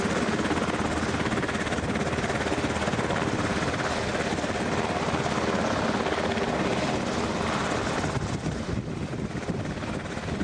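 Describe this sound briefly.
Coast Guard HH-60J Jayhawk helicopter running on the ground as it taxis.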